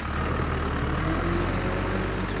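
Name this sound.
tractor engine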